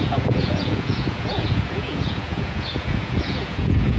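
Outdoor ambience: an uneven low rumble, like wind on a phone microphone, with short high chirps of small birds scattered throughout.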